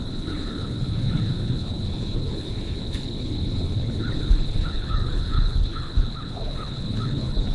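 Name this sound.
crow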